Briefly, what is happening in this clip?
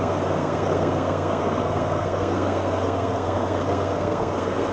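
Motorcycle engine running at a steady, even speed under a constant rushing noise of wind and road.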